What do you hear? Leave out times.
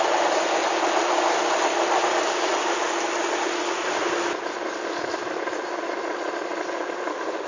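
Gauge 1 live-steam model trains running on garden-railway track: steady wheel rumble and rail clatter with a hiss of steam. The sound changes abruptly several times as the view switches between trains.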